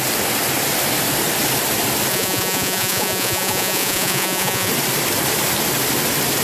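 Small mountain stream rushing over rocks in little cascades, a steady, even rushing of water.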